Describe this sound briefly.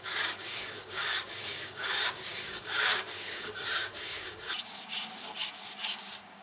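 Body filler file rasping across a flat aluminium casting in quick, regular back-and-forth strokes.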